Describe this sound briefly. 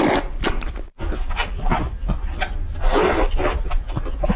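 Close-miked slurping of noodles.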